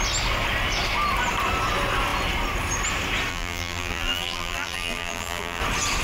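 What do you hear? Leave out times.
Outdoor background noise with a steady low rumble and scattered short, high chirps.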